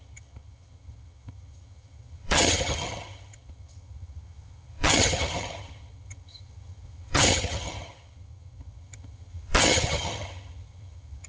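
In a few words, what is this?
pistol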